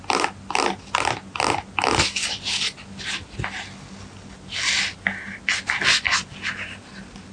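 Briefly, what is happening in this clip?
Fingers scratching and rubbing the knit fabric wrist cuff of an adidas Predator goalkeeper glove.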